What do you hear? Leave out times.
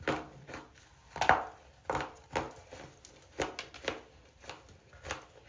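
Hardened baking soda chunks crunching as they are bitten and chewed.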